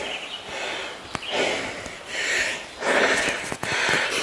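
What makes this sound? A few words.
breathing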